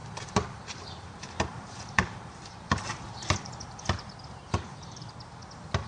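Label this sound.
basketball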